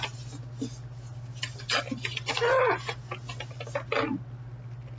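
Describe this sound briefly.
Wrapping paper rustling and crinkling with scattered clicks and crackles as a wrapped gift is carefully unwrapped.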